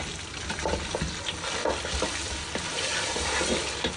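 Boiled beef chunks dropping into hot oil in a pot and sizzling, with a wooden spoon knocking against the pot as the meat is stirred. A burst of sizzle comes as the meat goes in, then a steady frying hiss under a few sharp knocks.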